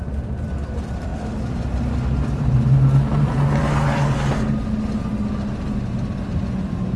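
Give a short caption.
Cabin noise of a CRJ900 regional jet rolling along the runway after landing: a steady low rumble, with the whine of its rear-mounted jet engines slowly falling in pitch.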